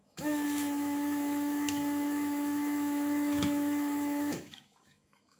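Electric vacuum pump of a Weller desoldering iron running for about four seconds, sucking solder from a capacitor's leads. It gives a steady hum that starts suddenly and cuts off suddenly.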